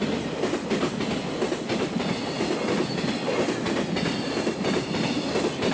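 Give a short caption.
Freight train of container flatcars rolling close past on the Tokaido freight line: a dense, rapid clatter of wheels over the rail joints.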